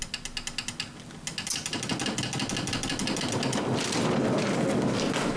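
Passenger lift machinery and sliding doors making a fast, even clicking that builds into a dense mechanical rattle, with a few louder knocks near the end.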